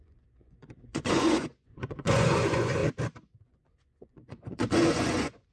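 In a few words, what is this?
cordless drill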